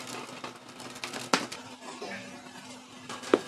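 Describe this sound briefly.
Handling of thin aluminium foil pie tins and bakery utensils: irregular crinkles, light clicks and knocks. A faint steady hum sits under it for part of the time.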